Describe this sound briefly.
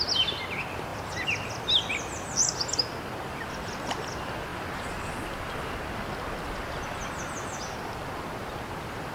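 Songbirds calling over a faint, steady rush of flowing stream water.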